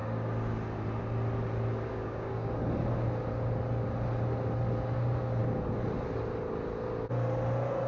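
A fishing boat's engine running steadily at cruising speed, a constant low drone under the rush of water and wind. About seven seconds in there is a sudden break and the pitch shifts slightly.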